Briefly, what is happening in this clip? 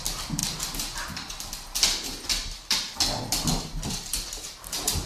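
Two pit bulls, an adult and a puppy, vocalising in rough play, with a busy run of quick clicks and scuffles from paws on the hard floor.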